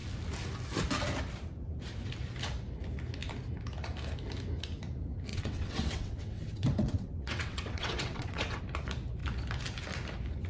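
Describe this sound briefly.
Bubble wrap and plastic zip-lock bags crinkling and rustling as they are unwrapped and handled, in an irregular run of small clicks and crackles with a few soft knocks.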